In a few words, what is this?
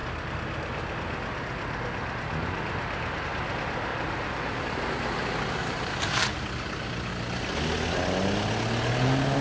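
engine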